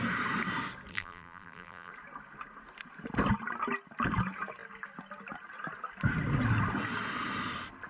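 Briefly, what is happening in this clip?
Scuba diver breathing through a regulator.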